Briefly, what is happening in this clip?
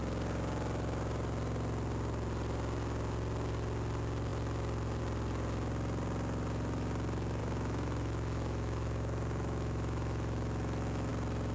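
Loud 4x4 truck engine running steadily.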